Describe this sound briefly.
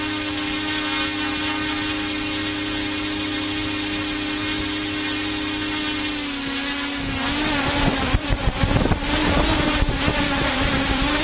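Model aircraft's motor and propeller heard from on board.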